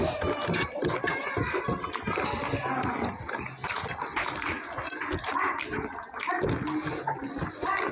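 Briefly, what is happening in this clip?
Eating sounds from people eating rice and curry by hand: wet chewing and lip-smacking.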